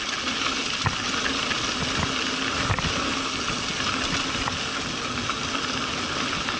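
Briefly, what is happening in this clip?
Mountain bike rolling fast down a dirt singletrack, picked up by a handlebar-mounted camera: a steady gritty hiss of tyres on dirt and gravel, with scattered small clicks and rattles from the bike.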